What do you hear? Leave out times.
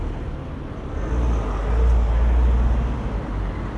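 A road vehicle passing close by.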